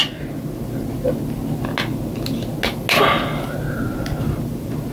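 A handful of short, sharp plastic clicks from handling an LG UX3300 flip phone: the battery and back cover being fitted and its keypad buttons pressed to switch it on. The loudest click comes just after the three-second mark.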